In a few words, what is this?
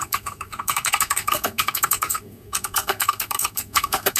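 mechanical keyboard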